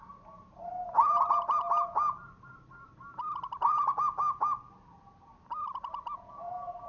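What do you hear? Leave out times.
Zebra dove (perkutut) cooing: runs of quick pulsed coos.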